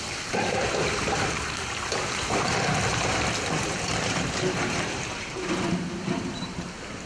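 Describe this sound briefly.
Liquid pouring and splashing from a large aluminium pan through a metal mesh sieve into a bowl.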